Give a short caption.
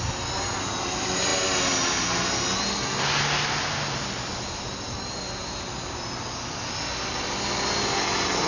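Witespy quadcopter's electric motors and propellers whining in flight, the pitch wavering up and down as the motors speed up and slow down to hold it steady in high wind.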